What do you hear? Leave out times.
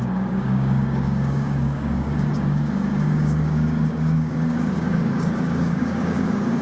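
Class 220 Voyager diesel multiple unit approaching slowly along the platform.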